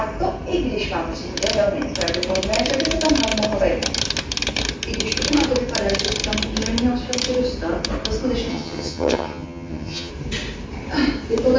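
Rapid clicking of a built-in oven's rotary control knob as it is turned to set the timer, a dense run of detent clicks for several seconds, then a few single clicks.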